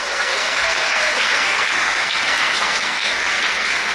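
An audience applauding, a steady patter of many hands clapping.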